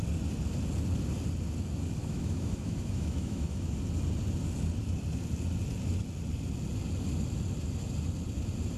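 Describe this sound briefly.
Steady low roar of an Airbus A380's engines and rushing air, heard inside the passenger cabin during the climb after takeoff.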